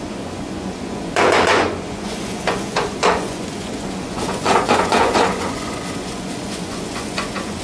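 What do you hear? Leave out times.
A cooking utensil stirring and scraping against a skillet in several short bursts of clatter, over a steady sizzle of food sautéing in the pan.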